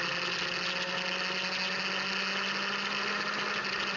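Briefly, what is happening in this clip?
Motorcycle engine running at road speed under steady wind noise.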